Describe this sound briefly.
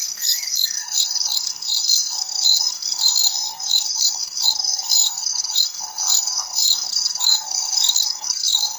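A chorus of insects and birds.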